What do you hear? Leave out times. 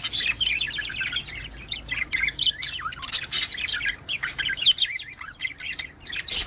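Budgerigars chattering, a dense, unbroken stream of chirps, warbles and squawks.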